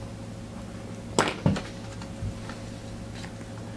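Two sharp knocks about one and a half seconds in, a fainter one later and another at the very end, over a steady electrical hum: hands handling trading cards and their holders on the table between cards.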